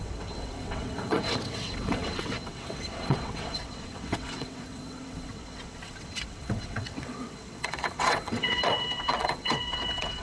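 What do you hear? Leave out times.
Subaru WRX STI's turbocharged flat-four cold start after sitting two days: a few knocks and clicks, a run of high beeping chimes.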